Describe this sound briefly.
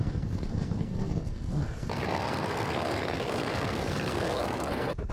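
Wind buffeting the camera's microphone as it is swung about outdoors.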